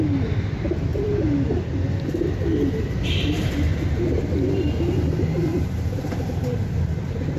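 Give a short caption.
Caged domestic pigeons cooing, one low rolling call after another, over a steady low rumble.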